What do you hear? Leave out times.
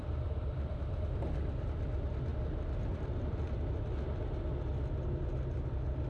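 Light single-engine aircraft's piston engine and propeller running steadily as the plane rolls out along the runway, heard from inside the cockpit.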